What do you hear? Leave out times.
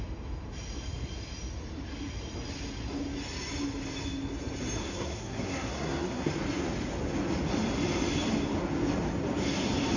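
Double-deck Waratah electric trains moving slowly through the tracks, their wheels squealing in high thin tones over a low rumble.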